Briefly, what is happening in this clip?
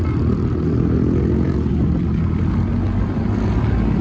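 Motorcycle engine running under way, the revs rising and falling with the throttle.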